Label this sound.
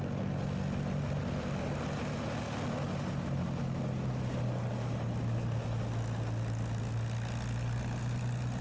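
aircraft engine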